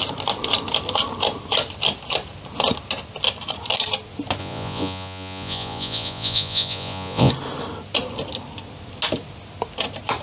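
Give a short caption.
Small screwdriver working the screws on the sheet-metal chassis of a 3-inch floppy drive to take its front cover off: a run of scattered, irregular light clicks and ticks of metal on metal, with short pauses between.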